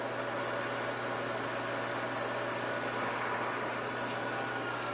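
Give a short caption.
Supermax YCM-16VS milling machine: a steady electrical hum.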